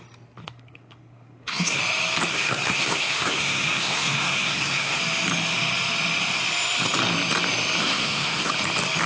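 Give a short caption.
Electric hand mixer running with its beaters in a bowl of butter.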